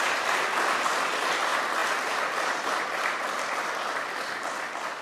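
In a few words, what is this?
applause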